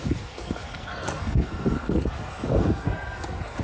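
Footsteps on asphalt and bumps from a handheld microphone, an uneven run of low thumps with one loud thump about one and a half seconds in.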